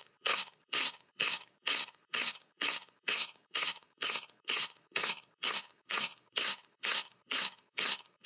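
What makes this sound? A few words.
potato chip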